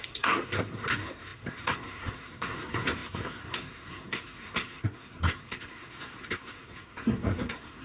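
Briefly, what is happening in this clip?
Steel tube and bushing being handled at a bench vise: scattered metal clinks, taps and knocks.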